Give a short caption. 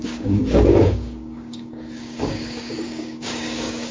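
Hands rubbing and scraping on a wooden workbench and the laptop.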